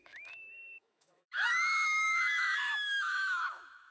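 A girl screaming, one loud, high-pitched scream held for about two seconds and falling away at the end, in a staged school-shooting scene. Just before it, in the first second, a short high whistled note slides up.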